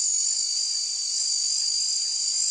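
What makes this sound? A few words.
servo motor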